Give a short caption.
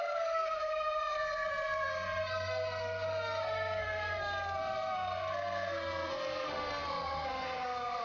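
Fire engine siren approaching.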